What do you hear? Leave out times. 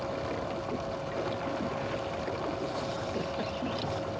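Wind and water noise aboard a bass boat, with a steady mechanical hum running under it and faint scattered clicks.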